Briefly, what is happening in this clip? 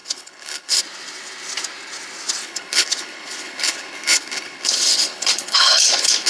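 Scattered metallic clinks and clanks of hand tools and metal parts during a car's CV axle installation.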